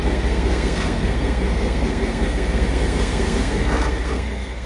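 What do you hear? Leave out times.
Diesel engine of a ready-mix concrete mixer truck running steadily, a continuous low drone.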